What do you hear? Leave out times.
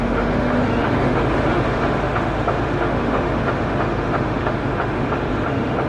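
Truck turn-signal indicator ticking steadily and evenly inside the cab, over the low drone of the MAN TGX's diesel engine running at low speed.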